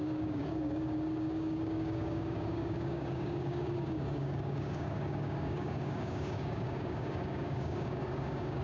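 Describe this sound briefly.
Ikarus articulated bus's diesel engine and running gear heard from inside the passenger cabin while driving, a steady loud rumble.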